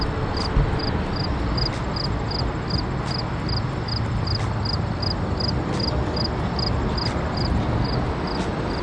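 Steady outdoor roadside noise, a low rumble with hiss, under a regular high-pitched chirping at about two and a half chirps a second that stops near the end.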